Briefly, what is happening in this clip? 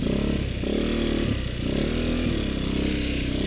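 Husqvarna dirt bike engine revving up and down repeatedly, close up, as it pulls through shallow river water and up a muddy track.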